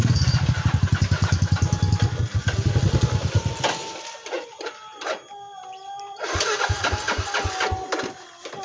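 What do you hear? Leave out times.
Small underbone motorcycle engine running close by with a steady low firing beat.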